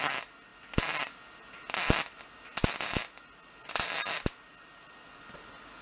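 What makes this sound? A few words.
welder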